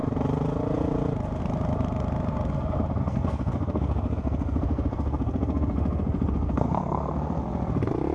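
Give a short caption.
Dirt bike engine running hard on a rough trail, heard from on the bike, its revs rising and falling again and again as the throttle is opened and closed.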